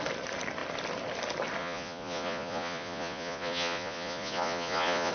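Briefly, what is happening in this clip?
Chicken broth boiling in an electric wok, a steady bubbling hiss, as cornstarch slurry is poured in to thicken the sauce.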